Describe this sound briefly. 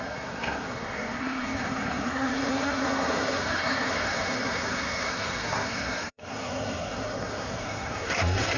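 Komatsu hydraulic excavator's diesel engine running steadily under digging work, with a few sharp knocks as the bucket and boom work the soil.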